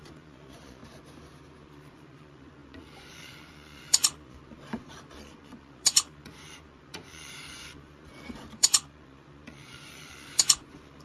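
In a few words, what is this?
putty knife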